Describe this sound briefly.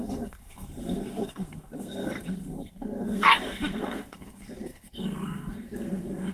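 Dachshund puppies growling in play as they tug at a stuffed toy: low rumbling growls over and over, with short pauses.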